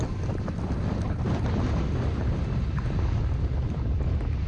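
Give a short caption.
Wind blowing across the microphone: a loud, steady low rumble with a rush of wind above it.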